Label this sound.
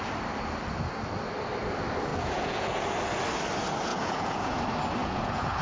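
jet airliner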